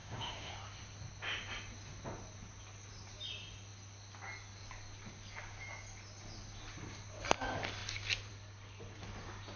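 An insect chirping in a steady, fast, high-pitched pulse, about six pulses a second, with one sharp click about three-quarters of the way through.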